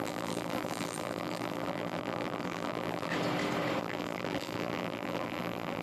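Steady hum and hiss of a reef aquarium's pumps and water circulation, with a few faint ticks.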